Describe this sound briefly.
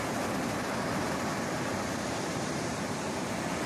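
Rough surf breaking and rushing up a sandy beach, a steady noise that swells and fades as each set of waves comes in and draws back.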